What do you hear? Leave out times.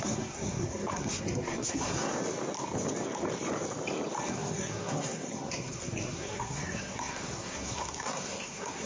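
Background chatter of several people talking at once, with scattered short sharp knocks.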